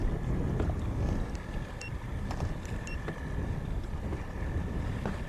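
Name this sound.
boat motor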